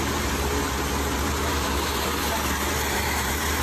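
Gas torch flame blowing steadily onto gold on a charcoal block: a continuous even rushing noise with a steady low hum underneath.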